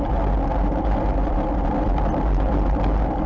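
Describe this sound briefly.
Steady wind rumble on the microphone of a camera moving along a road, with the constant hum of tyres rolling on tarmac underneath.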